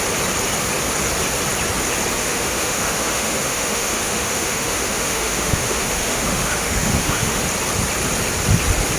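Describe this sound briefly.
Steady, even rumble of a freight train hauled by two diesel locomotives, a D19E and a D11H, pulling away uphill in the distance.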